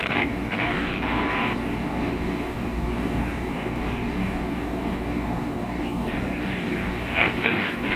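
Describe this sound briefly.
Static hiss with bursts of crackling heard over a 900 MHz cordless phone handset, a sign of radio interference on the cordless link.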